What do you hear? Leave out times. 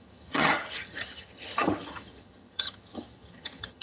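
Gloved hands working on lighter parts: irregular rustling and tearing of cotton wadding, mixed with small clicks and scrapes of a metal pick.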